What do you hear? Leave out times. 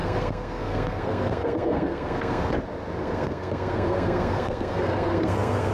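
Steady vehicle cabin noise with the engine running, a constant low hum under an even rushing noise, heard from inside the vehicle.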